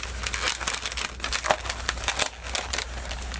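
Inflated 260 latex modeling balloons being twisted and repositioned in the hands: a dense run of short, irregular rubbing squeaks and crinkles of latex against latex and gloves.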